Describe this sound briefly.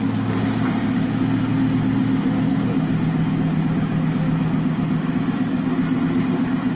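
A steady low engine hum, like a motor vehicle running nearby.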